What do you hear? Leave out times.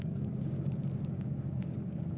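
Engine and road noise heard inside a heavy vehicle's cab while driving: a steady low rumble, with frequent light clicks and rattles.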